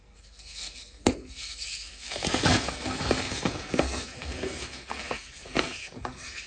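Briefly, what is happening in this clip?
Crumbly dried soap shapes being crushed and broken apart by hand: a steady run of crunching and crumbling as the pieces give way and powder sifts off, with three sharp cracks as chunks snap.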